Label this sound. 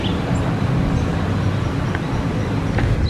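animal call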